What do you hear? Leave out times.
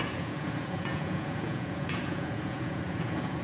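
Metal slotted spatula stirring chicken pieces and tomato sauce in a metal frying pan.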